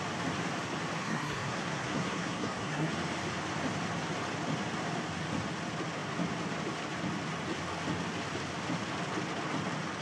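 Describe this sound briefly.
Heavy rain pelting a moving car's roof and windshield, heard from inside the cabin, mixed with the hiss of tyres on the wet highway.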